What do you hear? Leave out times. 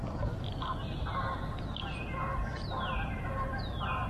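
Birds calling.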